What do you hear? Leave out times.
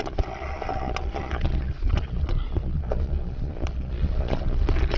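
Mountain bike rolling over a rough gravel and stony trail, with wind buffeting the microphone and frequent knocks and rattles from the bike over the bumps.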